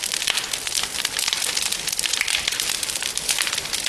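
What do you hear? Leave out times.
A large brush pile of tree branches burning in a bonfire, with dense, fast crackling and popping.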